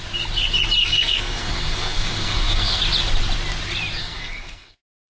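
Outdoor ambience with birds chirping in short bursts over a faint steady hum and background noise. It cuts off suddenly near the end.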